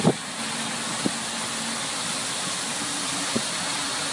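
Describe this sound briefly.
Steady road and engine noise of a moving car, heard from inside the cabin, with a few short knocks.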